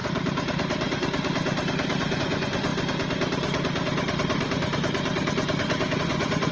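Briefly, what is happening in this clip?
Single-cylinder diesel engine of a Kubota two-wheel walking tractor running steadily at an even speed as the tractor drives through mud.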